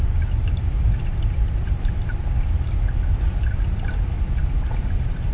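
Shallow stream of water running over rock slabs and between boulders: a steady trickling, babbling flow with many small bubbly plops.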